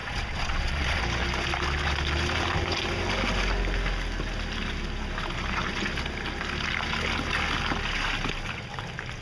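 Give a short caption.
Jeep Wrangler engine running at low revs, the rumble swelling and easing as it crawls up a muddy, rutted off-road trail, with a few sharp knocks from the vehicle working over the ground.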